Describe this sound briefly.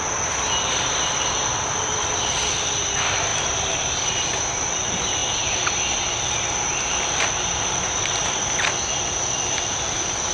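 Tropical forest insects droning in one steady, high-pitched tone.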